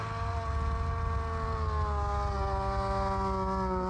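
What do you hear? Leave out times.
Snowmobile engines running: one runs steadily close by.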